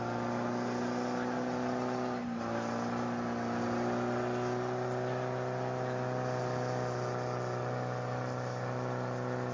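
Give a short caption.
Off-road 4x4's engine held at steady, high revs under load as the vehicle crawls over the edge of a steep muddy bank.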